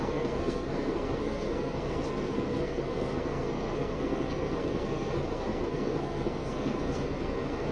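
Interior cabin noise of a Mercedes-Benz Citaro G articulated city bus: a steady engine hum with low tones and general running noise, unchanged throughout.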